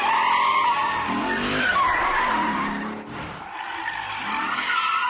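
Lexus IS F's 5.0-litre V8 revving hard under power while the rear tyres squeal in a drift, the engine note rising and falling. The sound drops briefly about three and a half seconds in before the engine picks up again.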